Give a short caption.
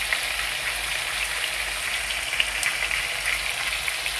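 Chicken fillets shallow-frying in a little oil in a frying pan: a steady sizzle with fine crackling.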